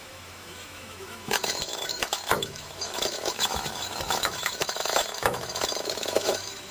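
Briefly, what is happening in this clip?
Bell inside a perforated plastic cat ball jingling and rattling as a kitten bats and chases it.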